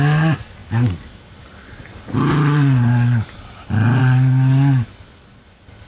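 Dog growling in play during a tug-of-war over a rope toy: a growl that breaks off early, a short one about half a second in, then two long, steady growls of about a second each.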